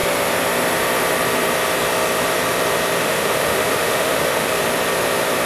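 Ryobi 2700psi electric pressure washer running under full pressure with the trigger held: a steady whine from the motor and pump over the hiss of water forced through the 25-degree nozzle, holding about 2,500 PSI.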